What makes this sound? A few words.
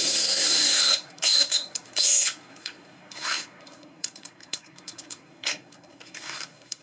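cordless drill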